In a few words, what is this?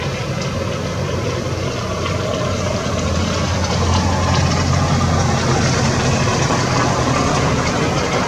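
road traffic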